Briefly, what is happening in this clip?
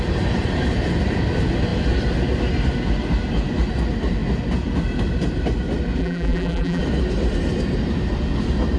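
A manifest freight train's cars rolling past close by: a steady loud rumble of wheels on rail with scattered clicks and a faint steady whine.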